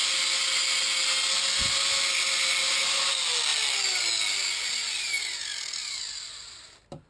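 Electric angle grinder running and grinding down a metal hanger strap to narrow it. About three and a half seconds in it is switched off and its whine falls steadily as the disc spins down over about three seconds, followed by a few light handling knocks.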